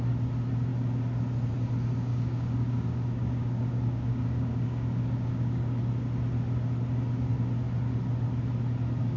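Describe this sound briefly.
A steady low hum that holds unchanged throughout, with no other events.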